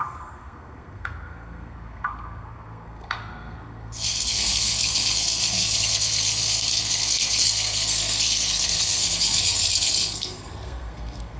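A tap running into a washbasin for about six seconds: it starts about four seconds in and cuts off abruptly near the end. Before it, faint short ticks come about once a second.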